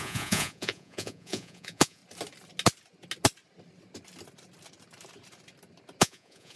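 Staple gun firing about four sharp snaps at uneven intervals, fastening the folded-over paper flange of a fiberglass batt to the studs. The batt's paper facing rustles at the start.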